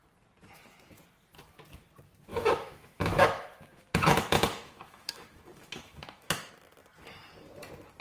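Split spruce root being pulled through holes in birch bark as a bark panel is stitched on: three loud scraping pulls about halfway through, with light rustling and small taps of bark and root before and after.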